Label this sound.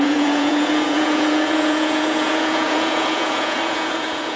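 meat grinder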